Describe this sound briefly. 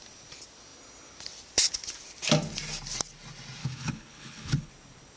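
Handling noise from a phone as it is moved and repositioned.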